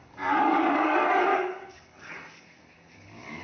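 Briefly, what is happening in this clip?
Cattle mooing.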